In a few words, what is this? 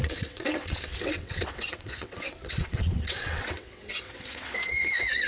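horse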